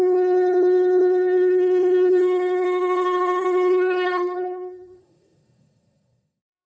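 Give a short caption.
One long, steady note blown on a horn.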